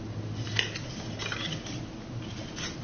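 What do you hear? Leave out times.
Plastic clicks, taps and rattles from handling a DJI Mini 3 Pro drone and fitting its propeller holder strap, coming irregularly, some in quick clusters, over a faint steady low hum.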